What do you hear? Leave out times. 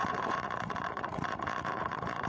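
ATV engine running under way, its pitch rising and falling with the throttle.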